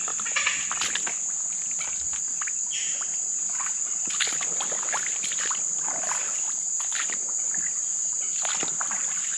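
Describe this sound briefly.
Insects buzzing in a steady, high-pitched chorus.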